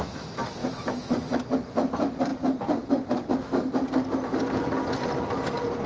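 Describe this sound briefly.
Steam locomotive Kerr Stuart 4185 and its carriages passing close by.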